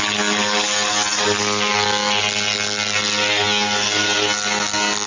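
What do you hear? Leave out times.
3000 W continuous fiber laser cleaning machine blasting paint and rust off a steel tool.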